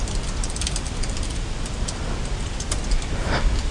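Computer keyboard typing: a run of quick, faint keystrokes in uneven bursts.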